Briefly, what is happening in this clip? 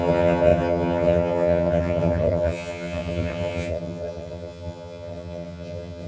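Scuba diver breathing underwater through a regulator.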